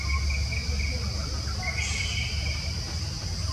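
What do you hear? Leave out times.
Tropical forest ambience: a steady high insect drone over a low rumble, with birds calling.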